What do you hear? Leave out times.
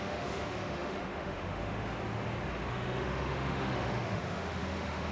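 City street traffic with a bus engine running at the curb.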